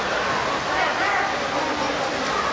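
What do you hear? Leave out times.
Spectators cheering and shouting for swimmers in a freestyle race, many voices at once.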